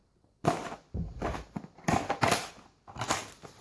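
Cardboard tea box being handled and opened: four short rustling, scraping bursts of packaging.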